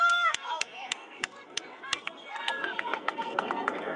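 Sideline spectators yelling and shrieking excitedly as a shot goes toward goal, over sharp claps about three a second. The voices are loudest at the start, ease off, then rise again near the end.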